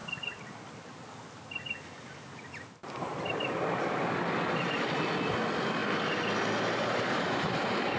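Outdoor ambience with small birds chirping. About two and a half seconds in, a louder steady rushing noise starts, swells gradually and cuts off abruptly near the end.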